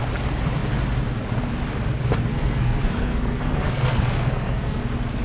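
Outboard motor running steadily at trolling speed, with water rushing past the hull and wind buffeting the microphone.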